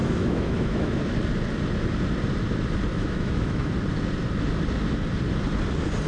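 Steady wind rush and engine noise from a Honda CBR1000RR at highway speed, mixed with the exhaust of cruiser motorcycles riding alongside, which are pretty loud.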